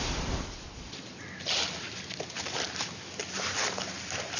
Sound effects > Human sounds and actions
walking slow mono
Walking slowly in the forest in mono
slow, walk, forest, mono